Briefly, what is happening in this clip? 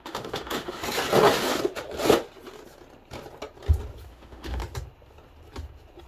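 A cardboard box being handled and opened by hand: scattered knocks and taps.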